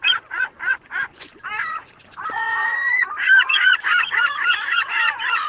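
Birds calling with goose-like honks: a run of short calls about three a second, then from about two seconds in many calls overlapping, as from a flock.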